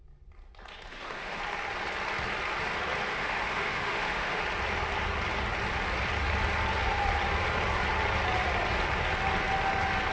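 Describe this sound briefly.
A concert hall audience applauding: a brief hush.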